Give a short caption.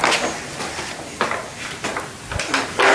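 Baby walker's plastic wheels rolling and rattling over a tile floor.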